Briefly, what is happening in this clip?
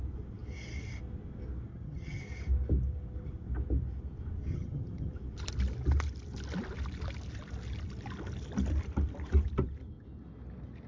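Small waves lapping against a kayak hull, with irregular knocks and rustles as a fish is landed and unhooked on board.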